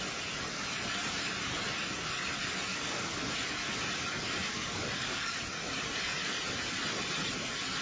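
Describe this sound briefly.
Train hauled by the Peppercorn A1 Pacific steam locomotive 60163 Tornado, running at speed as heard from an open carriage window behind it. A loud, steady rushing hiss of steam and air with no clear beat.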